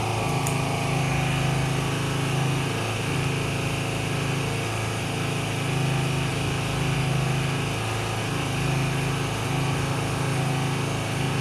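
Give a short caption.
Steady low mechanical hum of a running motor or engine.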